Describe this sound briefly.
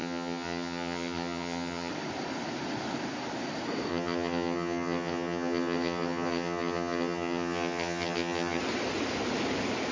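Steady rush of flowing stream water, its tone shifting abruptly a few times.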